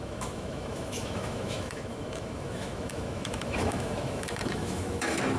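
Steady low room hum with scattered light clicks and small knocks, and faint voices starting near the end.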